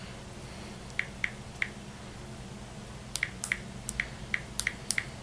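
Calculator keys being pressed to add up prices: a run of short, sharp clicks. Three come spaced out about a second in, then about ten more follow in quick succession from about three seconds in.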